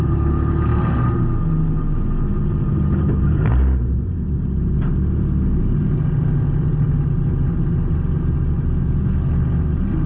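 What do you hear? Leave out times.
Junk race car's engine running, heard from inside its stripped cabin as a steady low rumble.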